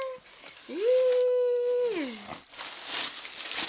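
A long held voice-like call, sliding up at the start, holding steady and then sliding down, about half a second in. It is followed by tissue paper rustling in an opened shoebox.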